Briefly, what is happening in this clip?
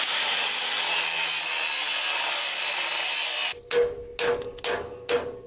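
Angle grinder cutting into an old wrought iron gate in two spells of steady grinding.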